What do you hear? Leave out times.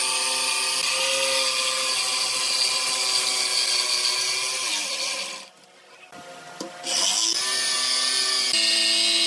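DongCheng DMQ85 corded jigsaw cutting a curved line through a pine board: a steady motor whine with the blade rasping through the wood.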